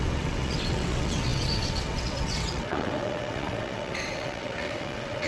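Steady low rumble of city street traffic, which cuts off abruptly about two and a half seconds in and gives way to quieter ambience with a faint steady hum.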